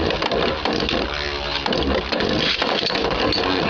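Two metal Beyblades, Galaxy Pegasis and Meteo L-Drago, spinning and clashing in a plastic battle stadium: a steady whirring rattle broken by many sharp clicks as the tops hit each other and the stadium walls.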